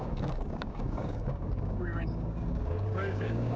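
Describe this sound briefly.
Turbocharged Nissan GQ Patrol's TB42 straight-six engine working under load at low speed.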